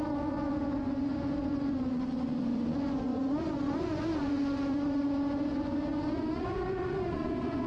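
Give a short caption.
Eight-inch FPV freestyle quadcopter with two-blade 8x4.5 props on 2807.5 motors, heard through its onboard GoPro: a loud, steady, pitched prop buzz.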